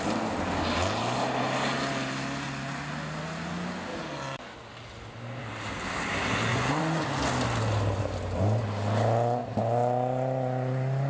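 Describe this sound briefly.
Rally cars at full throttle on a loose gravel stage, one after another. The engine note climbs and drops repeatedly through gear changes and lifts, over the rush of tyres on gravel.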